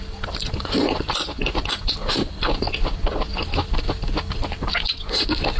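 Close-miked eating sounds: wet chewing, lip smacks and bites of soft sauce-coated food, a quick irregular run of sharp clicks and squelches.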